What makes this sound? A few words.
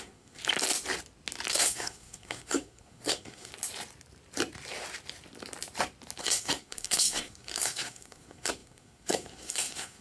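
slime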